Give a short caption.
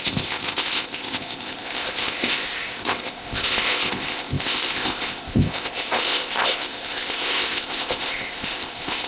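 Clear plastic bag crinkling and rustling as it is pulled and slid off a cardboard box, full of small crackles.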